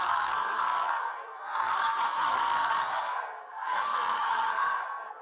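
A group of monks calling out "sādhu" together three times, each call a long held shout of about a second and a half, the traditional response of assent at the end of a Dhamma talk.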